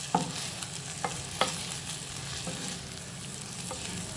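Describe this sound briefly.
Chopped onions and ginger sizzling steadily as they fry in a clay pot, stirred with a wooden spatula that knocks and scrapes against the pot again and again.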